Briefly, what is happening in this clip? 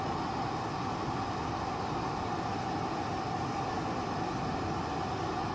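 Steady interior noise of a Boeing 747-400ER taxiing, heard from the passenger cabin: an even rush of engine and air noise with a steady whine that holds one pitch throughout.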